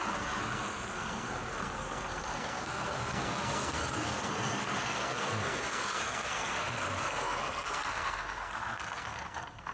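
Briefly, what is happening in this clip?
Smoky Joe model steam locomotive running on its layout track with a string of coaches: a steady motor whirr and wheels rattling on the rails.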